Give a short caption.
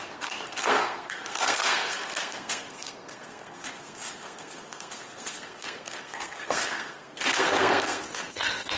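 Irwin Quick-Grip one-handed bar clamps being squeezed shut and handled while clamping glued wood strips around a ring mould.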